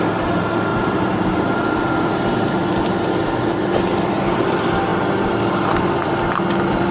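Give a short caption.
Engines of construction machinery running steadily in a continuous hum.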